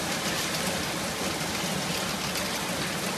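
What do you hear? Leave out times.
Oblique-disc endive root lifter mounted on a hopper, running: a loud, steady, dense noise over a low hum, with no let-up.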